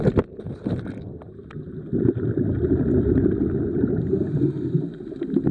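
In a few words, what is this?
underwater noise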